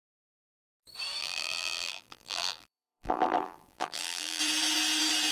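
Cordless drill motor spinning for about a second with a steady high whine, then a few sharp clicks, then the drill running under load for about two seconds as its twist bit bores into the edge of a table, ending with a sharp click.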